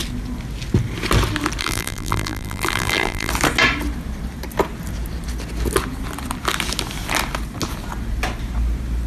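Hands handling a black caviar-leather Chanel flap bag: irregular rustling and crinkling with scattered sharp clicks, the loudest about one and a half and three and a half seconds in, as the silver CC turn-lock is worked and the flap opened.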